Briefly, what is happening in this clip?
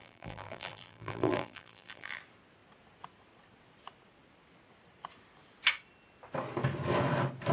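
Plastic cable ties being removed from a model steam engine's boiler: irregular sharp clicks and plastic rattling on a wooden bench.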